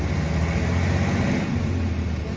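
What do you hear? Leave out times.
City bus engine running inside the passenger cabin.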